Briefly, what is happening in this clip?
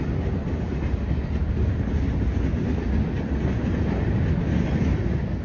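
Diesel freight train passing.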